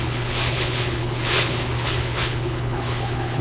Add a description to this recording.
Ambient sounds from a Japanese restaurant kitchen in Midtown.